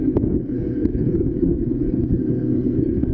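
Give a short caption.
Street go-kart's small engine running steadily while driving, under heavy wind rumble on the microphone. The level stays even throughout, with no changes in pace.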